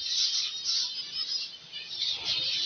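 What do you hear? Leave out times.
A colony of caged zebra finches chirping: many short, high calls overlapping.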